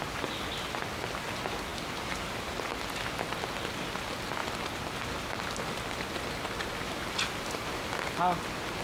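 Steady light rain with scattered sharp drips falling onto wet pavement and leaves.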